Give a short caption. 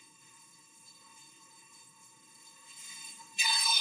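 Shower water running steadily.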